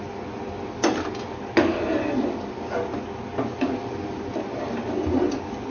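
Onion ring pakoras sizzling in hot oil in a non-stick frying pan, with a steel slotted spoon knocking and scraping against the pan as the rings are scooped out. The two loudest knocks come about a half and one and a half seconds in, followed by a few lighter clinks.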